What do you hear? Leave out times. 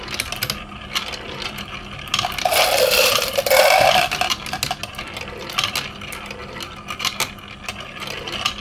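Glass marbles rolling and clattering through a plastic marble-run toy's tubes and track pieces, a steady stream of light clicks and taps.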